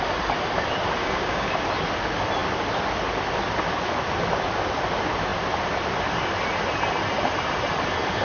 種瓜路, 桃米里草楠 - Sound of water and Cicada
Cicada sounds, Sound of water
Zoom H2n MS+XY
18 May 2016, 11:46